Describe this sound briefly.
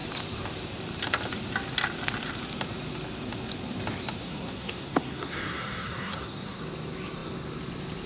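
Hot oil sizzling steadily in a mess tin of deep-frying pieces, with occasional light clicks of metal chopsticks against the tin, over a constant high chirring of insects.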